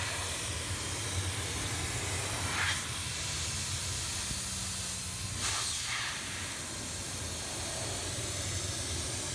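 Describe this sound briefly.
Dry steam hissing steadily from an Optima steamer's flat wand nozzle as it is sprayed into the fins of an HVAC coil.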